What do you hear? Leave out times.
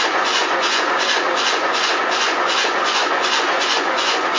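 1925 two-cylinder, 40 hp Brons ship's engine running steadily at an even speed, a fast, regular beat of its firing and valve gear.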